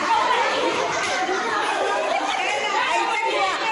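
A crowd of women and children talking and calling out at once, many voices overlapping.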